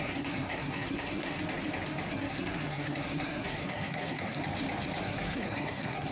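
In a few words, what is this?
pump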